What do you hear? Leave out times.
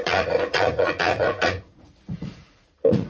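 Wooden scrub plane with a slightly cambered blade flattening the face of a spruce board: quick, rough, scraping strokes that tear off shavings. The strokes come in several runs broken by short pauses.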